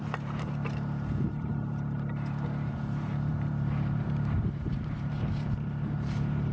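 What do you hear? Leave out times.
A steady low motor hum runs throughout, with faint voices. Over it come scattered scrapes and knocks as a snow core is slid out of a hand ice-corer barrel into a metal core tray.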